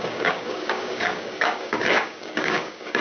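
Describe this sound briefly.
Water poured onto hot caramelized sugar in a metal pot, setting it sizzling and bubbling up.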